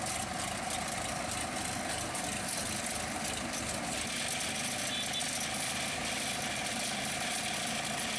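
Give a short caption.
Engine of a small tracked crawler carrier running steadily.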